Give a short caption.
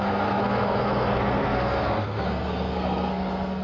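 Interior noise of a regional bus driving: a steady engine and drivetrain hum with road noise.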